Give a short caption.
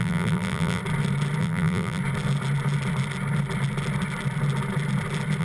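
DN iceboat sailing fast: a loud, steady rush of strong wind over the deck-mounted microphone mixed with the low rumble of its steel runners on the ice.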